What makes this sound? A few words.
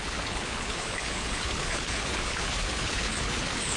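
rain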